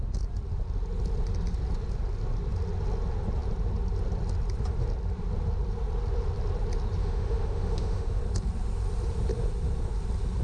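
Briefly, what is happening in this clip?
Wind rushing over a GoPro microphone on a racing bicycle at speed: a loud, steady low rumble with a steady hum above it and scattered faint ticks.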